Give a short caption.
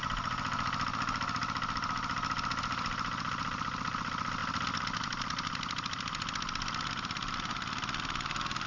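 Kubota horizontal single-cylinder diesel on a two-wheel walking tractor, running steadily with a fast, even firing beat as it pulls a loaded rice trailer across the field.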